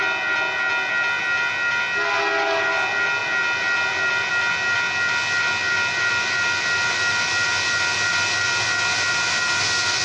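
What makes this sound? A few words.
crossing bell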